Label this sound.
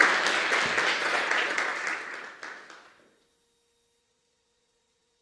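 applause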